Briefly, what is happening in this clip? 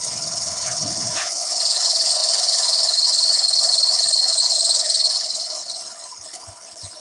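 Wood lathe running with a steady hum while abrasive paper is held against the spinning wooden spindle, making a hiss.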